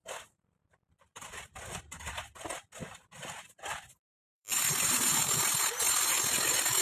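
A hoe chopping and scraping into gravelly soil in quick crunching strokes, about three a second, with a pause of about a second near the start. About four and a half seconds in, the strokes stop and a louder, steady hissing noise takes over.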